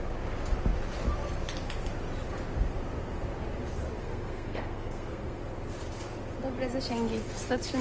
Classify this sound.
Soundscapes > Indoors